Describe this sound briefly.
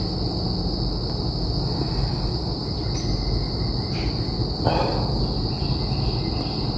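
Crickets chirring steadily in one high, even band, over a faint low rumble.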